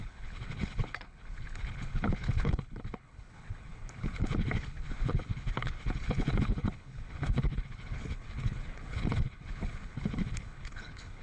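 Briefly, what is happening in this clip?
Mountain bike ridden fast down a dirt and gravel trail: tyres rumbling over the ground in irregular surges, with frequent sharp knocks and rattles from the bike as it hits bumps and rocks.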